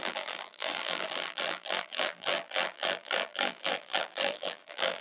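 Fingers rubbing dried breadcrumbs through a metal mesh sieve, a dry rasping scrape. It is continuous at first, then comes in quick regular strokes about four a second.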